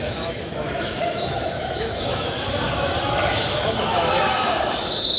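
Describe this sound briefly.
Basketball game in an echoing gymnasium: the ball bouncing on the hardwood floor amid players' indistinct shouts.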